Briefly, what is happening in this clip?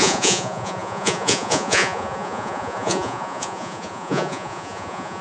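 Hand tool on a car battery cable terminal as it is connected: a few separate metallic knocks.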